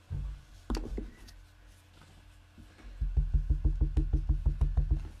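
A blending brush being dabbed rapidly into an ink pad to load it with ink: fast, even tapping, about ten taps a second for about two seconds, starting a little past halfway. Two single knocks come about a second before, as the pad is handled.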